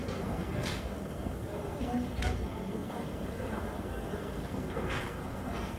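Busy restaurant room noise with background chatter, broken by three short, sharp clinks of a steel spoon against plates. The loudest clink comes about two seconds in.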